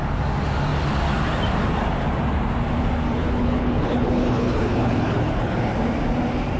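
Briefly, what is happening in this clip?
Road traffic: motor vehicles running and passing, under a steady heavy low rumble.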